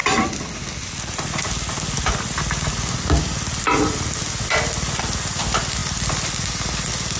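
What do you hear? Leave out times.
Vegetable fritters sizzling as they fry on a griddle on a wood cookstove, with sharp clicks and scrapes of a metal spoon and spatula on the bowl and griddle.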